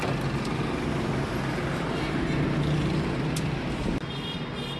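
Steady low rumble of street traffic, with a few sharp crackles from split wood burning in a stove firebox. The rumble drops a little about four seconds in.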